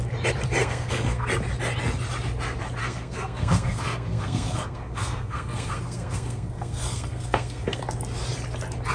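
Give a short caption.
Rottweilers panting quickly and hard while play-wrestling, over a steady low hum.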